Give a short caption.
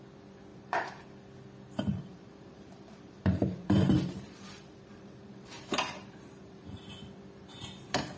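A spoon scraping and tapping against a stainless steel mixing bowl and a plastic food-processor bowl while thick blended taro paste is scooped out. Irregular clinks and knocks.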